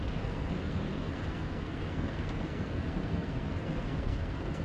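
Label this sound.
traffic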